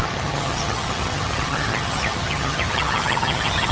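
Steady outdoor background noise; about two seconds in, a bird calls a quick run of short chirps that speeds up to about eight a second.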